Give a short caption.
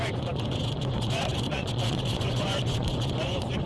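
Wind rushing and buffeting over a bicycle-mounted camera's microphone while riding, a loud steady roar with gusty crackle throughout.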